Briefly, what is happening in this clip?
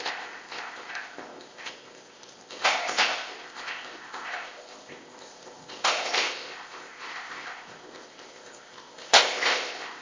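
Hand-cranked wooden automaton working.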